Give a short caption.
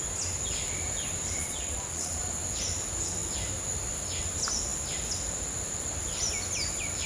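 Outdoor ambience of a steady, high-pitched insect drone, such as crickets or cicadas, with small birds giving short, high chirps again and again throughout.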